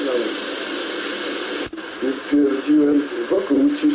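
A voice speaking through thin, tinny, hissy audio over steady tape hiss, with a sudden dropout about halfway through.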